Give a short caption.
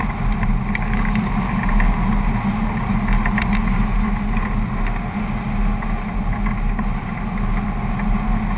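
Steady rush of airflow buffeting the microphone of a camera mounted on a hang glider in flight, mostly a low rumble.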